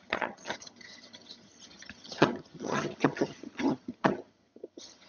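A paper service manual being handled and moved across a wooden desk: irregular rustling of its pages and cover, with a few light knocks and crinkles.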